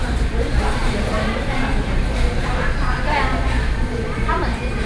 In the fast-food restaurant （KFC）, Traffic Sound
Binaural recordings
Mingli Road, Hualien County, Taiwan